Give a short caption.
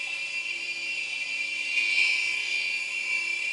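Amewi Firestorm Pro micro RC helicopter flying: its battery-powered electric motors and rotors give a steady high-pitched whine that wavers a little in pitch and swells briefly a couple of times.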